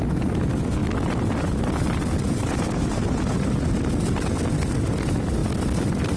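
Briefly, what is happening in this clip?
Wind rushing over the microphone of a motorcycle riding at road speed, with steady engine and road noise underneath.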